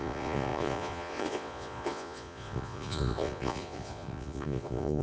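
A tennis point being played on a hard court: a loud, sharp crack of a racket striking the ball about 1.2 seconds in, followed by fainter pops of further shots and ball bounces and the scuff of footsteps.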